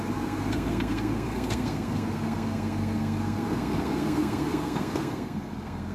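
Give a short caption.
Hidromek 102B backhoe loader's diesel engine revving up and dropping back over and over as it works through its loading cycles.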